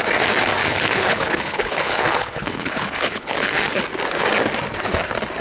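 Inflated latex modelling balloon rubbing and scraping under the hands as its twisted bubbles are worked into position, in a continuous run of short scrapes.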